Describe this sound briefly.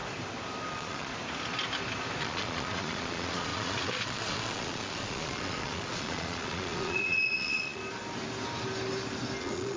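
Historic streetcar steel wheels rolling over curved track, a steady rumble and grinding.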